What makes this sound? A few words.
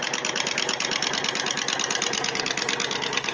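motorcycle engine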